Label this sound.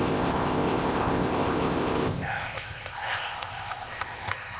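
fire hose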